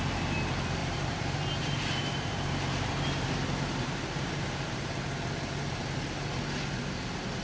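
Mercedes-Benz coach's diesel engine running as the bus pulls away, its low hum fading about halfway through, over steady background noise.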